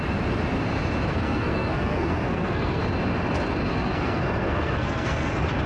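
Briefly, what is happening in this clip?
Boeing 767's twin jet engines running on the runway with a steady high fan whine.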